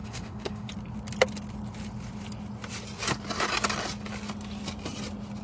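Scattered small clicks, scrapes and crackles of takeout food containers and wrappers being handled, busiest around the middle, over a steady low hum inside a parked car.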